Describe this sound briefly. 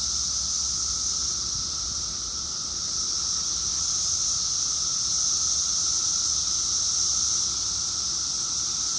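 Dense chorus of Brood X periodical cicadas.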